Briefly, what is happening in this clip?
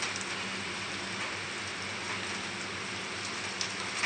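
Heavy rain pouring onto a flat rooftop covered in standing water.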